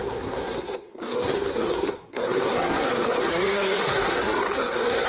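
Oster countertop blender running, blending a smoothie with ice, stopping briefly twice, about a second in and again after two seconds, then running steadily.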